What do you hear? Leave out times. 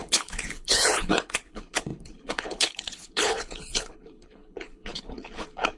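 Close-miked eating of crispy fried chicken: sharp crunches of the fried crust, meat tearing from the bone and wet chewing, in a dense run of crackles and smacks with a few longer, louder crunches.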